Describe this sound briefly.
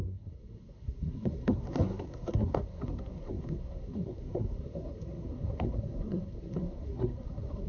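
Wind rumbling in gusts on the camera microphone aboard a fishing kayak, with water sounds and scattered small clicks and knocks from the boat and tackle.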